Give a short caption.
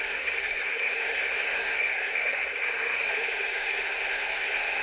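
Radio-controlled scale Cat 966 wheel loader running: a steady high whine from its electric drive and hydraulics. Lower tones slide up and down as it drives and works the bucket.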